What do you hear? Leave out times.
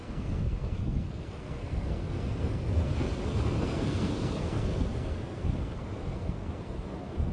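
Sea waves breaking and washing, with wind buffeting the microphone.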